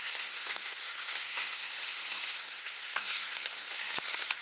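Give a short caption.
Beef fillet chunks and black tiger prawns frying in olive oil in a metal frying pan, a steady sizzle as they are seared hot. A wooden spoon stirs them, with scattered light clicks against the pan.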